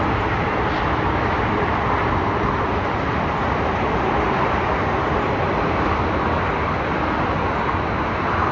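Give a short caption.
Steady rush of traffic on a busy multi-lane highway, continuous and even with no distinct events.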